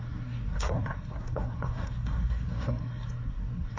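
Scattered light taps, clicks and rustles of a tilapia being handled and set into a cooking pot, the sharpest knock about a second in, over a steady low hum.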